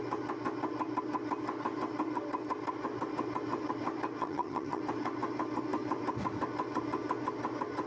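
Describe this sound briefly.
Metal lathe running steadily, a constant mechanical hum with a fast, regular ticking through it.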